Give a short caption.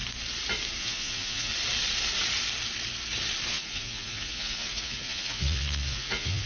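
Diced onions frying in olive oil in a stainless steel skillet over medium-high heat, a steady sizzle throughout, stirred with a wooden spoon.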